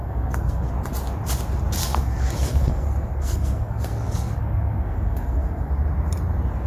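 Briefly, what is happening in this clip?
Footsteps through dry leaf litter, twigs and loose chalk stones.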